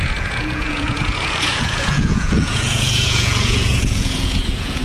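Road traffic, motor vehicles running past with a steady engine drone.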